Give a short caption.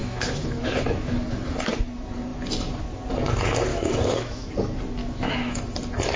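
Thin clear plastic food container clicking and crackling as it is handled and tipped up to the mouth, with mouth sounds of eating, in irregular bursts.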